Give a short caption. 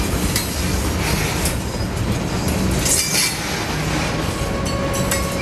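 Freight cars rolling past close by: a steady rumble of steel wheels on rail.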